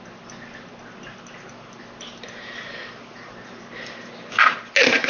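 Ground cumin being shaken from a glass spice jar onto a metal spoon: faint soft ticks and light rattling. Near the end come a few sharp clinks of the metal spoon.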